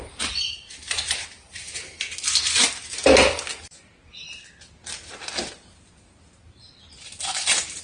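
Paper rustling and tearing in short, irregular bursts as a paper tissue and a strip of paper are handled and a knife blade is wiped, with one louder knock about three seconds in.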